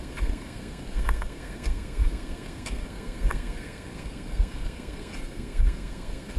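Footsteps in snow heard through a body-mounted camera: dull thuds at an uneven pace of about one a second, with a few faint ticks between them.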